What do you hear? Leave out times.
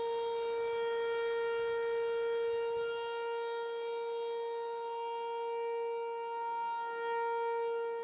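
American Signal T-128 tornado siren sounding its alert signal: one steady, loud held pitch with many overtones.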